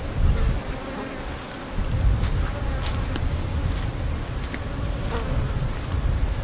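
An insect calling in short, very high, steady buzzes about half a second long, seven of them at uneven intervals, over a low rumble.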